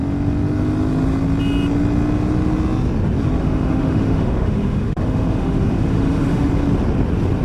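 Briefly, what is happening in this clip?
Royal Enfield Himalayan 450's single-cylinder engine pulling steadily at highway speed, its pitch slowly climbing as the bike gathers speed, with heavy wind noise on the microphone.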